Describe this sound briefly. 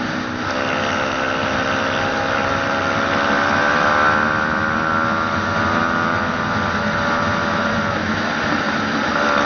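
Pit bike's single-cylinder four-stroke engine under way, heard from the rider's seat, its pitch climbing and falling as the throttle and gears change.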